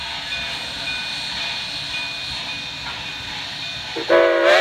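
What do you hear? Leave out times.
Narrow-gauge K-36 steam locomotive working hard.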